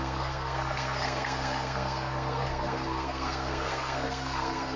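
Small tour boat's motor running at a steady pitch, with water rushing and splashing along the hull as the boat moves.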